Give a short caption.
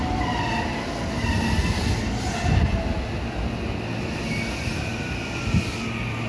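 JR West 223 series electric train pulling in and slowing: several whining motor tones fall steadily in pitch as it comes closer and gets louder.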